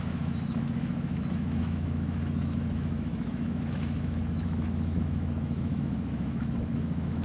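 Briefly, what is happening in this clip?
Steady low drone of the destroyer escort Abukuma's engines as the ship passes. Short high chirps are scattered over it.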